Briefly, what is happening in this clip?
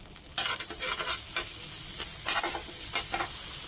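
Sandwiches toasting in a nonstick grill pan.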